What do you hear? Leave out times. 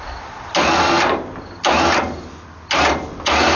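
Battery-powered electric winch on a car-hauler bed, pulling a car up the loading ramps by its cable.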